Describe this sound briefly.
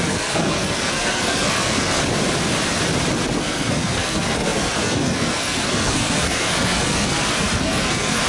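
Heavy storm surf breaking and rushing up a beach, with strong wind buffeting the microphone.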